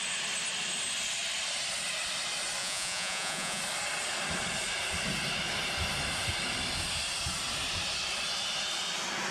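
A steam locomotive's safety valve lifting: a loud, steady hiss of steam blowing off, the sign that the boiler has reached full working pressure.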